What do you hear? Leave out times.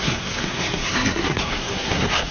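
A black plastic trash bag rustling and crinkling as gloved hands handle and shift it.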